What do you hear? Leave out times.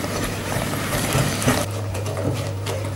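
Wire whisk stirring egg yolks with sugar, starch and cocoa in a glass bowl: soft scraping.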